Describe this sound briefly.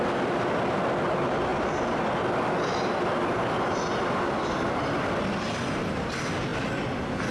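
EH500 electric locomotive hauling a container freight train of Koki flat wagons past on the adjacent track, with a steady loud rumble of wheels on rail. A steady hum sounds while the locomotive and first wagons pass.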